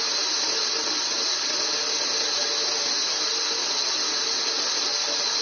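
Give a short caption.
Band saw running steadily, a constant motor hum under a bright hiss.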